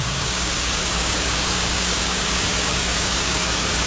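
Steady even hiss from the sound system's noise floor, with a faint low steady hum underneath.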